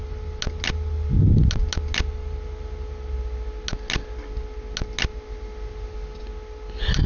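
A computer mouse clicking, mostly in quick pairs, about six times over the few seconds, over a steady faint hum.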